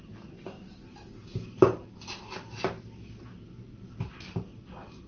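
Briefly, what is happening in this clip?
A knife knocking and clicking against a plastic food container as a soft layered dessert is cut into portions: a scattering of separate knocks.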